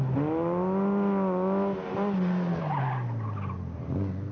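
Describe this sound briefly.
Formula Ford single-seater racing car's engine revving hard and dropping back again and again as it is thrown through tight slalom turns between cones, with short bursts of tyre squeal.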